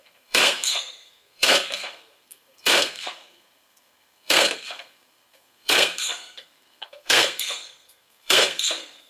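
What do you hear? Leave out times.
Rifle fired close to the microphone in a string of about twenty single shots.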